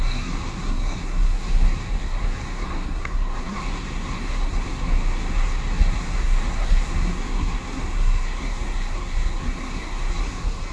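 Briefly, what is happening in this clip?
Can-Am Outlander ATV running at riding speed on a gravel trail. The engine note rises and falls a little with the throttle over a heavy, unsteady low rumble.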